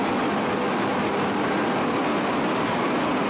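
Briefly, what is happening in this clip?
Spray drying plant running.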